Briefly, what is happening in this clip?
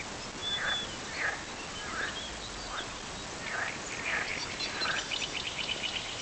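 Wild birds calling over a steady outdoor hiss.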